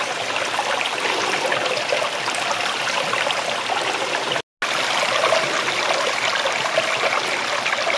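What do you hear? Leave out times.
A stream running.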